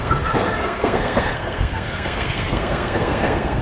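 Mine-train roller coaster running along its steel track, a steady heavy rumble and clatter of the cars, with a thin wavering squeal early on.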